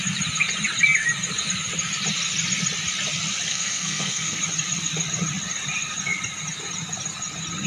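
Steady chorus of insects in tall grass: a continuous high, finely pulsing trill with lower steady tones beneath. A few short bird chirps come about half a second in.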